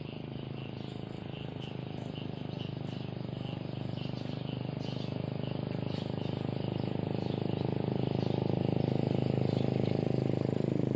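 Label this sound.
vehicle engine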